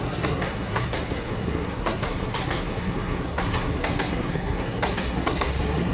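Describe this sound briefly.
A train running past, a steady rumble with a long run of wheel clicks over the rail joints.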